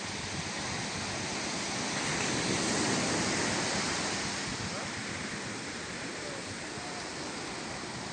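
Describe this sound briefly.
Sea surf washing onto a beach.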